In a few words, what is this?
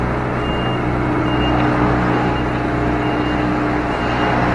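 reversing alarm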